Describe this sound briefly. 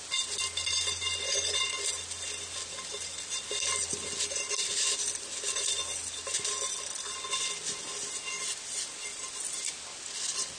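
Female dobsonfly scrabbling and beating its wings inside a glass container.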